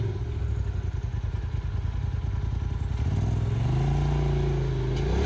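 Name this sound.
UTV engine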